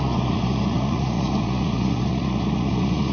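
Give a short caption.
A diesel engine runs steadily at constant speed, a low even drone that fades slightly.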